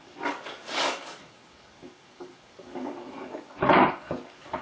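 Plywood bandsaw table top being handled and shifted on its wooden subtable: a few short wooden rubs and knocks, with the loudest knock just before four seconds in.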